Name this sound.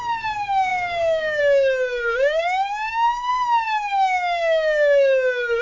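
police siren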